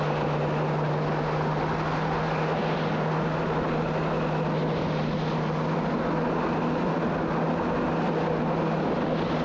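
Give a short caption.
Kawasaki SX-R 1500 stand-up jet ski's four-cylinder engine running under way.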